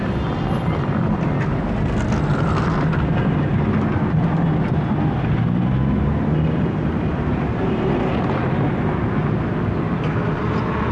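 City street traffic: cars and buses passing in fairly heavy flow, a steady mix of engine rumble and tyre noise that swells a little in the middle.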